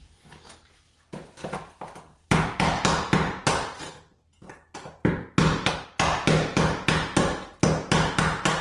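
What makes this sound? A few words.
hammer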